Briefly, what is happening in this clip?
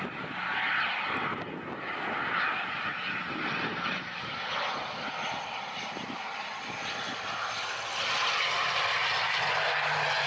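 ATR 72-500 twin turboprop landing: Pratt & Whitney PW127 engines and propellers droning on final approach.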